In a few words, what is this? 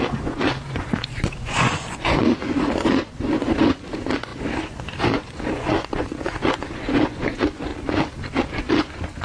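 ice chewing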